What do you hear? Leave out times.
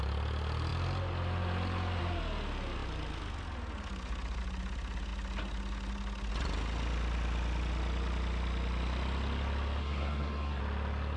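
Massey Ferguson MF30 industrial tractor's Perkins diesel engine running under working load, its speed rising and falling.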